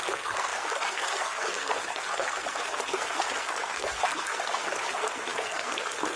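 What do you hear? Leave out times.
Shallow stream water running and splashing over a rock: a steady rushing with fine splashes throughout.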